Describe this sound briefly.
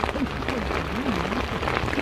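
Rain falling on a tent, heard from inside it: a steady hiss with many small drop ticks.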